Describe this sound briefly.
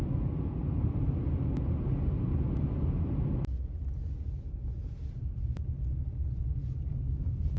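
Pickup truck driving, heard from inside the cab: a steady low rumble of engine and road noise.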